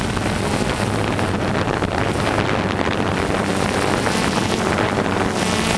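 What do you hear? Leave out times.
DJI Phantom 2 quadcopter's four motors and propellers buzzing steadily in flight, the pitch shifting slightly as it manoeuvres, with wind rushing over the microphone.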